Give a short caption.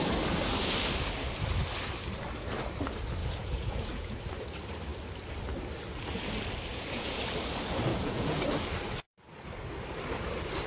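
Sea waves washing against the granite blocks of a breakwater, with wind buffeting the microphone; the wash swells louder a couple of times.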